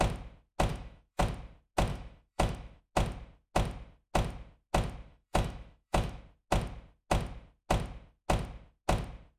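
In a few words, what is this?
car door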